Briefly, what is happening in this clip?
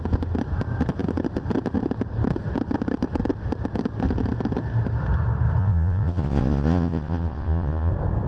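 Aerial fireworks going off in a dense barrage, shells bursting in quick succession amid continuous crackling.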